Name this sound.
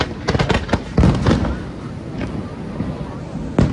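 fireworks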